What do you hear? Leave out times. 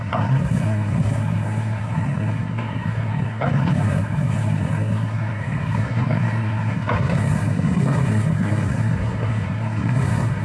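A heavy engine idling steadily throughout.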